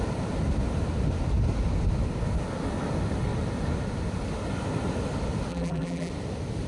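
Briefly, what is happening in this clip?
Rough-sea surf: large waves breaking and washing up a sand beach in a continuous roar that swells and eases as each set comes in. Wind buffets the microphone with a low rumble.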